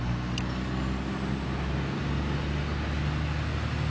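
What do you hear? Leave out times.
A large vehicle engine running steadily with a low hum.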